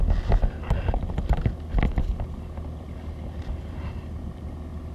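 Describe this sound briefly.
Muffled underwater sound heard through a GoPro's sealed waterproof housing.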